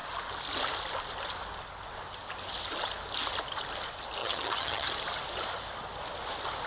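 German Shepherd digging in wet sand: its front paws scrape and fling sand in quick, irregular strokes, busiest in the middle of the stretch, over a steady background hiss.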